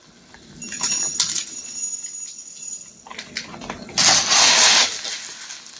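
A dry rice and broken-vermicelli mix is scooped with a plastic measuring cup and poured into a glass mason jar. A light rattle of dry grains comes about half a second in, and a louder rushing rattle about three and a half seconds in.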